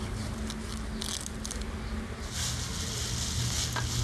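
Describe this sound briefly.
Thin plastic bag crinkling and rustling as raw chicken pieces are tipped out of it onto a steel plate.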